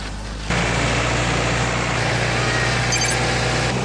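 An engine running steadily at idle, a low hum under a hiss, coming in suddenly just under a second in.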